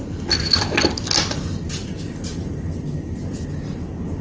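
Metal keychain clicking and tapping against a wooden tabletop as it is handled and turned over: a few sharp clicks in the first second and a half, then a couple of faint ticks.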